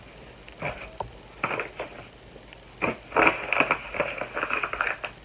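Packaging rustling and crackling as a yellow padded mailer is handled: a few short crackles early on, then a dense run of rustling about halfway through.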